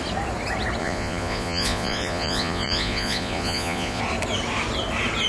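Birds calling: a quick run of high, repeated chirps, about three a second, starting about one and a half seconds in and lasting about two seconds, with more calls near the end.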